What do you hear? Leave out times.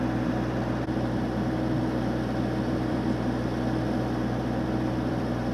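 Steady low mechanical hum with a constant pitched drone and no change in level.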